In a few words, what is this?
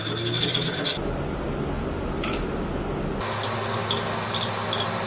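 wire brush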